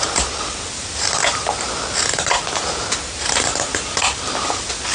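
Straight carving knife slicing thin shavings off a wooden spoon blank: a handful of short, faint, crisp cutting strokes spaced about a second apart, as the bevel is carved around the end of the spoon.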